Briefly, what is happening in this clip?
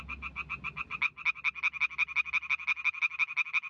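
Male Oriental tree frog (Hyla orientalis) calling with its vocal sac inflated: a long, loud, fast run of sharp croaking pulses, its advertisement call.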